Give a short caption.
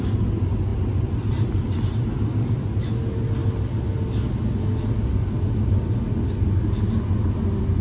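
LA Metro E Line light rail train heard from inside the car while running along the track: a steady rumble of wheels on rail, with scattered light clicks and rattles and a faint whine.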